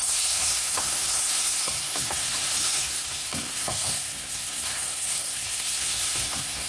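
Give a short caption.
Pre-fried chicken pieces with capsicum, onion and sauce sizzling in a hot nonstick wok while a wooden spatula stirs and tosses them. A steady frying hiss runs throughout, with scattered knocks and scrapes as the spatula hits the pan.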